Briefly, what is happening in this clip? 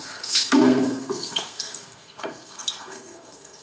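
Water splashing as small wet bath mats are rinsed and wrung out over a bucket on a tiled shower floor: four separate splashes.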